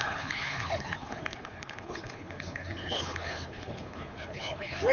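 Overlapping shouts and calls of spectators and players across an open soccer field, over a low murmur of crowd chatter. Two louder shouts come near the end.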